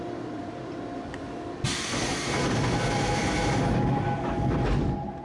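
A Seoul Metro 2000-series subway car's pneumatic doors sliding open: a sudden loud hiss of air starts about one and a half seconds in, lasts about three seconds and ends with a thud as the door stops. Under it runs the steady hum of the stopped train's equipment.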